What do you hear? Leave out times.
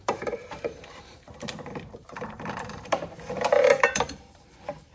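Clicks, knocks and scraping of a rigid metal coolant pipe being worked into place by hand among hoses and brackets in a car's engine bay.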